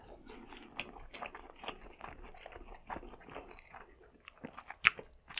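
Close-miked chewing of a bite of glazed eel nigiri: soft, wet mouth sounds in a quick, irregular patter, with one sharper click about four and a half seconds in.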